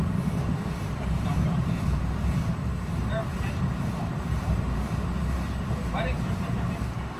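Steady low rumble of an Amtrak passenger coach running along the track, heard from inside the car, with faint voices now and then.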